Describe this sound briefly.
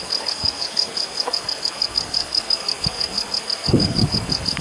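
An insect chirping in rapid, even pulses, high in pitch.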